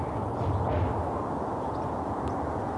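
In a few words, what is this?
footsteps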